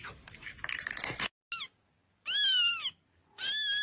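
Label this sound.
cat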